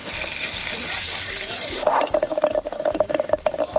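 Cooking noise: a steady sizzling hiss of food frying for about two seconds, then a quick, irregular run of strokes over a steady mid-pitched tone.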